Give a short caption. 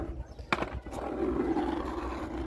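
Skateboard wheels rolling and scraping on asphalt as a Rottweiler mouths and drags the board.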